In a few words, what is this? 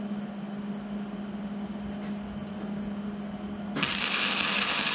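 arc welder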